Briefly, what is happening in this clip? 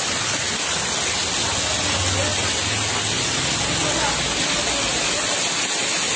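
Water rushing steadily along a concrete drain.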